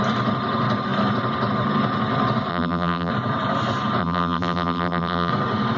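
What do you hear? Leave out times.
Electrically driven epicyclic gear train test rig running steadily: motor and gears giving an even mechanical hum with a thin constant whine.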